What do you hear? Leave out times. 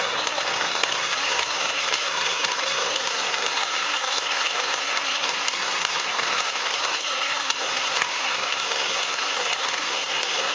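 Two Mamod live-steam toy engines, a twin-cylinder SE3 and a single-cylinder SE2, running steadily under steam: a fast, even patter of exhaust beats over a constant hiss.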